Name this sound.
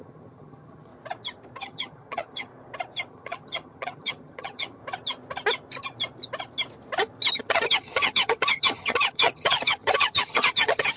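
peregrine falcon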